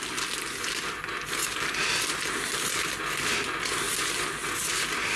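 Plastic zip-lock bag crinkling and rustling in the hands, with many small irregular crackles, as a lump of sheep tail fat is gripped through it.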